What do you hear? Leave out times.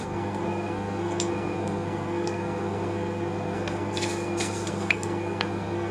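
Microwave oven running with a steady electrical hum while it cooks the batter, with a few light clicks and knocks over it.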